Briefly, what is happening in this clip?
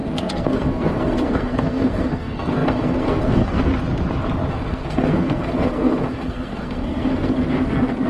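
Mountain bike riding along a dirt singletrack: tyre and drivetrain noise with a steady hum.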